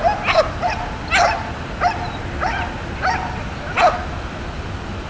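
Belgian Malinois barking in a string of short, high yelps, some with a rise-and-fall whine to them, about every half second to second, stopping after about four seconds.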